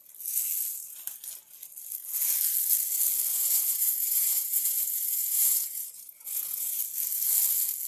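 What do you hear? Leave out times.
Fresh pandan leaves torn lengthwise into strips by hand.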